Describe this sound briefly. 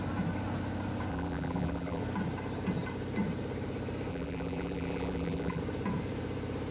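Tractor engine idling steadily, a constant running hum that does not change.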